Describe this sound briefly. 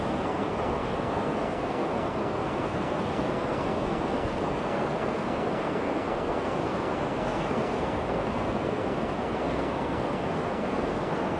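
River water rushing steadily over a rocky riverbed, loud and unchanging.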